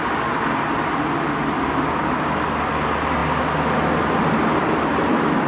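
Steady rushing background noise with a faint low hum under it, outdoors at night.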